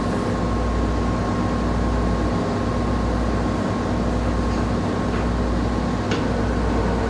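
Parker-Majestic 2EA cylindrical grinder running: a steady machine hum from the running wheel spindle, with a steady high whine from the ball-screw axis drive motor as an axis is jogged.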